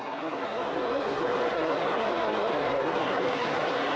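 Steady mechanical background noise of running engines or machinery, growing a little louder over the first second and then holding level.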